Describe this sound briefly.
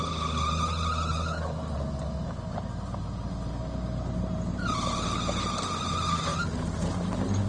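Engines of off-road 4x4 trucks revving up and down again and again as they work through rough terrain.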